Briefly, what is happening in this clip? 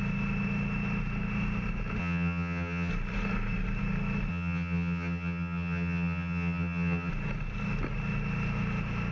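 A motor vehicle's engine and road noise at a steady highway cruise.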